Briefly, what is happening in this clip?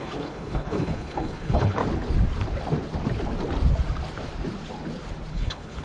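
Gusty wind buffeting the microphone, with small waves slapping against the hull of a small boat.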